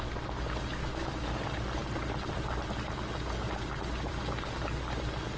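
Pork kimchi stew bubbling at a boil in a pot: a steady crackle of many small pops.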